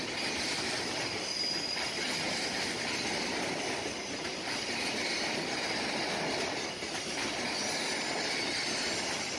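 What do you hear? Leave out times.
A long freight train of container wagons rolling past at speed: a steady rumble of wheels on rail, with brief high wheel squeals and knocks over the rail joints.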